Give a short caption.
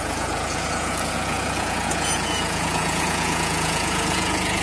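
Farmtrac 60 tractor's three-cylinder diesel engine running steadily, with a few short sharp clicks over it.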